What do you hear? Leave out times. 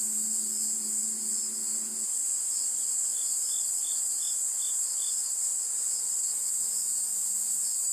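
Steady high-pitched chorus of crickets.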